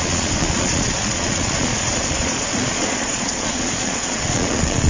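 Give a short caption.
Heavy rain pouring steadily on the ground and foliage during a thunderstorm, with brief low rumbles.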